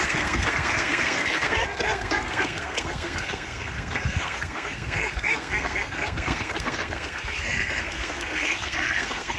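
A large flock of mallard ducks quacking and calling, many birds at once, over a low rumble underneath.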